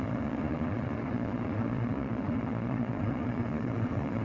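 Steady low electrical hum with an even pitch, unchanging throughout.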